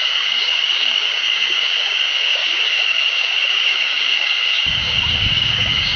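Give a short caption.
Chorus of Ezo spring cicadas (Terpnosia nigricosta): a steady, high, noisy buzz, loud enough to drown out birdsong.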